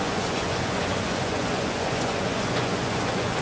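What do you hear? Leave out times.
Moderate rain falling steadily, an even patter of drops.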